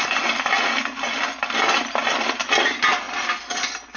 Trashy Broken Metal
Broken pottery moving around in a large aluminum brewing pot.
broken, chains, clang, clattering, creepy, glass, halloween, iron, metal, metallic, moving, pot, pottery, rattle, rattling, rumbling, shake, shaked, shaking, smashed